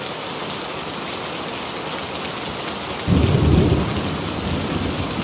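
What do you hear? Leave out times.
Steady rain.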